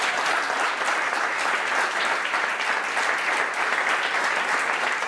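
Audience applauding: many people clapping together, starting all at once and holding steady.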